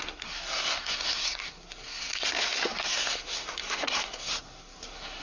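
A crumpled sheet of paper crinkling as it is handled and unfolded, in irregular crackles that die down about four and a half seconds in.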